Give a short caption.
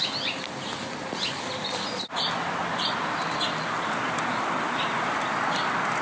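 Small birds chirping in scattered short calls over faint, steady outdoor background noise.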